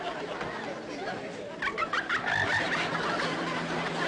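A frog croaking in a quick run of short croaks about two seconds in.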